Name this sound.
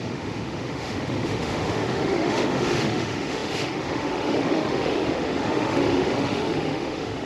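freight train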